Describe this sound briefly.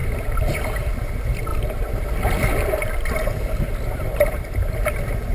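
Muffled underwater ambience picked up by a camera held below the surface: a steady low rumble of moving water, with faint scattered ticks and a couple of brief swells.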